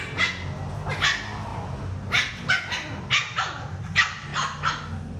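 Small dogs barking in play: about a dozen short, high-pitched barks in quick succession, over a steady low hum.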